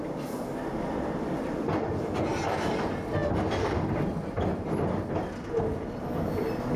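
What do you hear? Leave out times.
TEP70 passenger diesel locomotive's 16-cylinder engine running steadily as the locomotive closes up to a passenger car.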